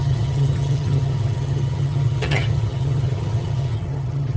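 Chopped chicken and chicken liver sizzling and bubbling in oil and their own juices in a wok, over a steady low hum. A single scrape of the spatula comes about two and a half seconds in.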